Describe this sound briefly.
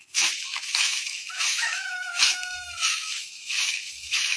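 Short twig broom sweeping dry bare earth.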